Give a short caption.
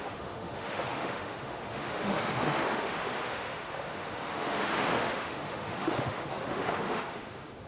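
Sea surf breaking and washing up a sandy beach. The rush swells and eases with each wave.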